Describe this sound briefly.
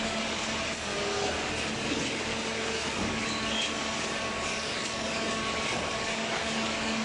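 Cardboard baling line running: the conveyor feeding a horizontal baler makes a steady mechanical drone with a constant hum underneath.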